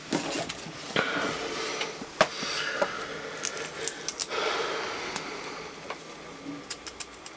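A potato being peeled with a small kitchen knife: scraping strokes of the blade through the skin, with small sharp clicks, and a quick run of clicks near the end.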